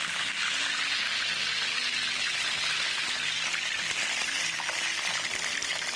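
Pieces of fresh goat's cheese, some coated in crushed toasted corn, deep-frying in hot oil with a steady sizzle and bubbling as the cheese releases its water into the oil.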